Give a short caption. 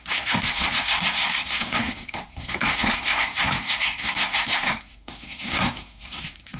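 Metal spoon stirring and scraping a thick toothpaste-and-salt slime mixture in a plastic cup, in bursts that stop and start.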